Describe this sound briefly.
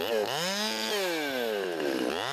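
Small two-stroke chainsaw cutting through maple wood at full throttle, its pitch sagging under load in the cut and dropping back toward idle several times between cuts.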